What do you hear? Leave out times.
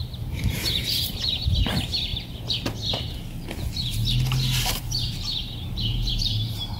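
Small birds chirping over and over, in short high calls, over a low steady hum.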